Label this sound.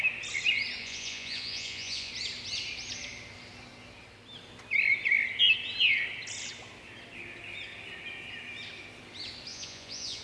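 simmering stew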